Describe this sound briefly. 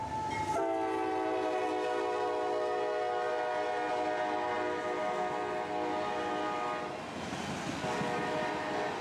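Freight locomotive's multi-chime air horn sounding a long blast, a brief break.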